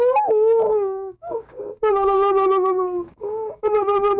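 A boy's voice wailing loudly in long drawn-out cries, several in a row with short breaks, each held at a fairly steady pitch that wavers slightly.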